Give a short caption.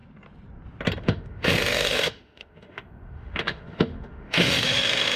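Tenwa half-inch-drive cordless brushless impact wrench hammering on a car wheel's lug nuts in repeated bursts.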